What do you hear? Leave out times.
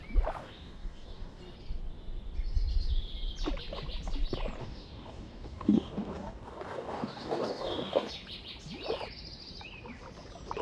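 Common bream splashing and thrashing at the surface in irregular bursts as they spawn against willow roots at the water's edge. Small birds chirp throughout.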